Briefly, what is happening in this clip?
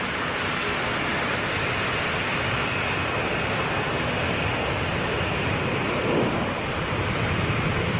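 Jet airliner engines running, a loud steady noise spread over low and high pitches.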